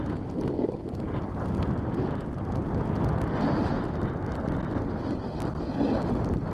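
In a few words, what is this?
wind noise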